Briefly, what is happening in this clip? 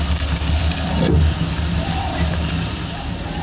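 Rice-flour and coconut-milk pancake batter sizzling faintly as it cooks in a clay pan, over a low steady background noise.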